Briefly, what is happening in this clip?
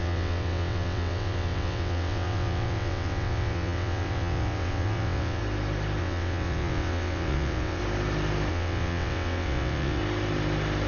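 Wado SS215 tracked snowblower running steadily while it throws snow from its chute.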